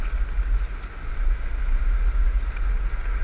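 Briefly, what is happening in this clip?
Wind buffeting the microphone of a camera mounted on a land yacht sailing fast over hard beach sand: a heavy rumble that swells and eases, over a steady rushing hiss from the craft's run.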